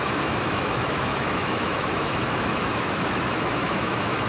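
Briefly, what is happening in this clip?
Rows of water jet looms weaving at high speed together, a loud, steady, dense machine clatter with no letup.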